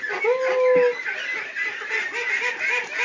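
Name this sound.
duck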